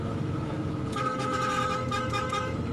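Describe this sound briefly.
Intercity bus's diesel engine running steadily, heard from inside the cabin.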